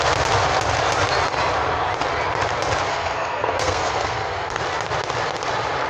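Aerial fireworks display: a dense, continuous crackle of bursting shells with many sharp bangs scattered throughout.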